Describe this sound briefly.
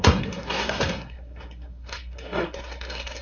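Plastic zipper freezer bag crinkling and rustling as it is stuffed with frozen sliced onions and peppers and pressed shut along its zipper.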